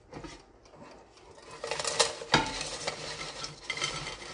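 Air-fried French fries tipped from an air fryer basket onto a ceramic plate. From about one and a half seconds in they slide and tumble out with a scraping rustle and a few light knocks of the basket.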